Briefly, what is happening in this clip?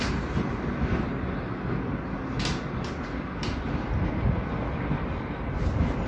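Strong gale wind during a dust storm, heard from behind a window as a loud, steady, dull rumble, with a few sharp clicks.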